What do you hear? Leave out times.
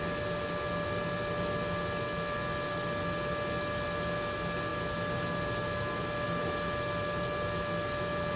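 TIG welding arc running steadily: an even hiss with a constant buzzing whine on top.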